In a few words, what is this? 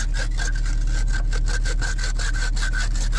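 hand saw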